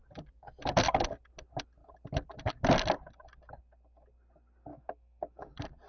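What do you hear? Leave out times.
Knocks, bumps and clatters of handling at a wooden kitchen cupboard holding steel pots and pans.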